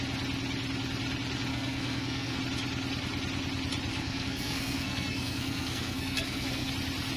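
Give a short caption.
The sawmill's power unit runs steadily with an even low hum and rapid pulsing, the band saw idling without cutting.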